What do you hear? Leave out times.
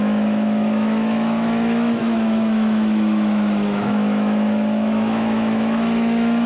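Honda S2000 race car's four-cylinder engine, heard from inside the cockpit.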